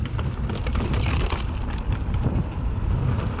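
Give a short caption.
Mountain bike riding over a rocky dirt trail: tyres rolling over stone and dirt, with frequent knocks and rattles from the bike over bumps, under steady wind rumble on the microphone.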